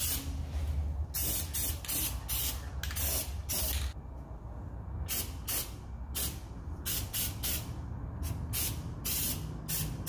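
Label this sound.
spray can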